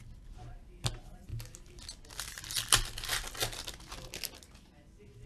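Upper Deck Portfolio hockey card pack wrapper crinkling and tearing as it is handled and opened by hand: a run of crackles loudest through the middle, with a few sharp clicks.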